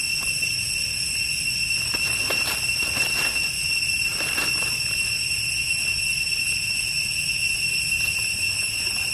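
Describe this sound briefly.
Steady high-pitched insect drone in the forest, one unbroken tone with overtones. A few faint brief rustles, like dry leaves being disturbed, come and go under it.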